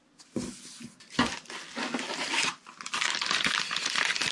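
Clear plastic packaging bag crinkling as it is handled, after a couple of short knocks; the crinkling grows dense and steady in the second half.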